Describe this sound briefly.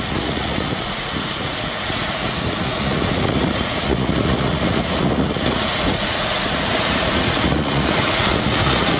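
John Deere 6630 tractor's diesel engine working under load while pulling a plough through the soil.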